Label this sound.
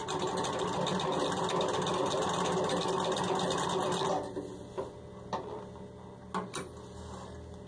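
sewing machine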